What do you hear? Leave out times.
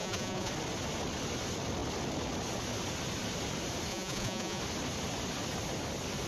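Steady, loud rush of wind over the microphone of a Yamaha R15 V3 motorcycle cruising in sixth gear at about 70 to 105 km/h, with no clear engine note through the noise.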